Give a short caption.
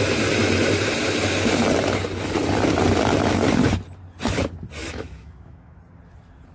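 Ryobi cordless drill at its lowest speed setting, driving a hole saw through the thin steel wall of a garbage can: a steady motor hum under loud grinding and scraping of the saw teeth on metal.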